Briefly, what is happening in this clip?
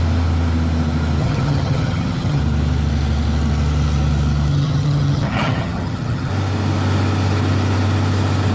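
Truck-mounted borewell drilling rig running, its heavy diesel engine giving a steady drone.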